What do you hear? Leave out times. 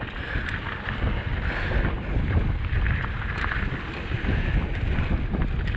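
Mountain bike rolling fast down a rocky dirt trail: wind buffeting the microphone over the rumble and rattle of tyres and frame on rough ground.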